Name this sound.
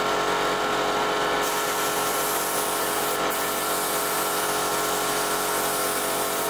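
paint spray gun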